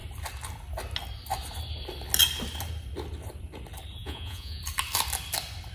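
Close-up chewing and biting of food, wet mouth clicks and smacks, with one sharp crunch about two seconds in.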